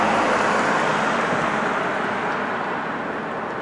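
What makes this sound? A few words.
ambient noise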